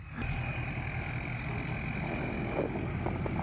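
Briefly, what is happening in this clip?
A car engine running while the car rolls slowly over snow, with scattered small crackles and a steady high whine over the engine.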